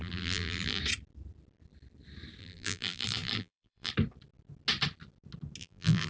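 Rustling, then a run of small sharp plastic clicks from about three seconds in, as LED leads are handled and plugged into a socket on a model's circuit board and worked through its plastic frame.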